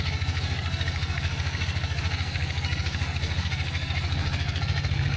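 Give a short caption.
Band sawmill running with a steady low drone from its drive motor, and the blade sawing through logs.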